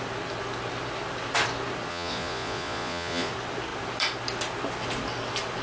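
Close-up eating sounds of someone eating rotisserie chicken with her fingers: a few sharp, wet mouth and lip clicks, the louder two about one and a half and four seconds in, over a faint steady hum.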